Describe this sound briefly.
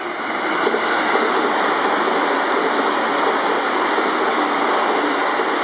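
JR electric commuter train passing close on the Tōkaidō Main Line tracks.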